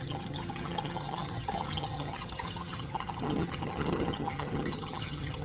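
Brewed coffee pouring in a steady stream from a Breville Grind Control drip coffee maker's filter basket into a glass carafe.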